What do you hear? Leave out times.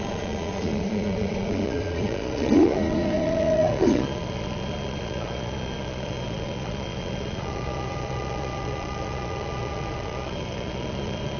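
Creality CR-10S stepper motors whining as the printer homes its axes on a G28 command. The whine is a set of steady tones that jump to new pitches several times.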